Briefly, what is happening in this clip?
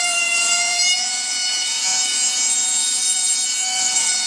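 Die grinder with a burr grinding a lip off the flange of a steel oil pan: a steady high whine that wavers a little in pitch under load.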